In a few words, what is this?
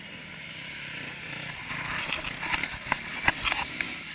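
dirt bike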